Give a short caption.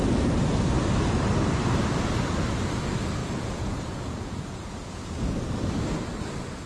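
Ocean surf breaking and washing up a sandy beach.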